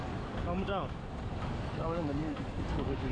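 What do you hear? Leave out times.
Steady low rumble of road traffic and vehicle engines on a busy street, with people's voices talking and calling out over it now and then.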